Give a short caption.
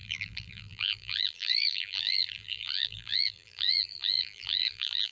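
Sooty-headed bulbul (Pycnonotus aurigaster) screaming in distress while held in the hand.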